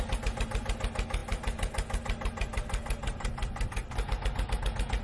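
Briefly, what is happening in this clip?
A tractor engine chugging steadily with a rapid, even knock, like a single-cylinder diesel.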